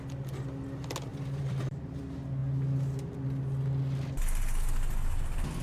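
A couple of sharp clicks as drinks are handled at a glass-door store cooler, over a low steady hum. About four seconds in, the sound switches abruptly to a louder outdoor rush with a low rumble.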